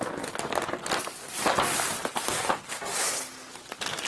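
A large sheet of black adhesive vinyl (Oracle 651) crinkling and crackling as the cut waste is peeled off its white backing paper and lifted away. The rustling is loudest in the middle.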